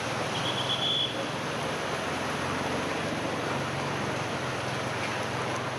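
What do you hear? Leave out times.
Road traffic wading through a flooded street: scooter and car engines running over a steady rush and splash of water churned up by the wheels.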